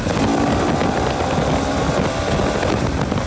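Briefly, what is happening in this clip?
KTM motorcycle engine pulling hard.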